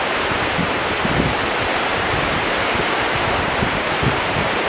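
Steady rushing hiss of the Rio Grande's whitewater rapids, mixed with wind buffeting the microphone of a camera dangling on a line above the river.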